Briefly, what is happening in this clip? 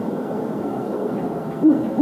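Great horned owl giving its territorial hoot.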